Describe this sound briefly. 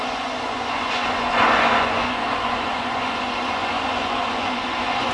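Diesel engine of a yellow rail track-maintenance machine running with a steady drone and a constant low hum.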